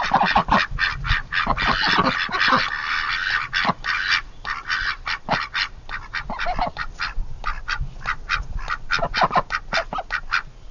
Waddling of Ducks
A small waddling of cayuga drakes and hens honking and dweeting